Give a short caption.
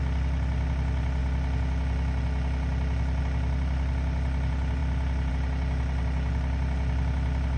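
Wacker Neuson EZ38 mini excavator's diesel engine idling steadily.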